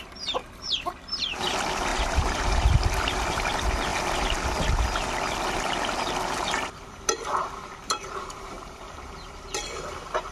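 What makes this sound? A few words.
chicken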